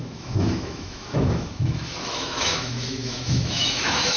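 A spirit level rubbing and scraping against a plaster wall in a few short strokes, the longest near the end.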